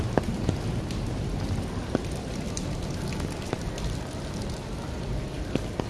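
Steady rain falling, heard from under an umbrella, with scattered sharp taps of single drops striking it every second or so.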